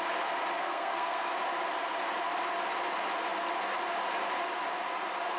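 Cecotec Conga Rockstar Nebula self-emptying station running its suction motor with a steady, loud whoosh, pulling the dirt out of the stick vacuum's dust bin into the station's bag.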